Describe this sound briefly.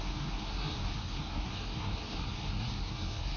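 Eicher 557 4WD tractor's three-cylinder diesel engine running steadily under load as it drives a rotavator through a flooded paddy field.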